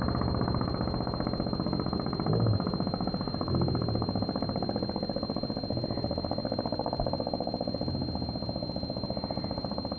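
The engine of a large radio-controlled Spitfire model running in flight with a fast, even pulsing beat, growing gradually quieter.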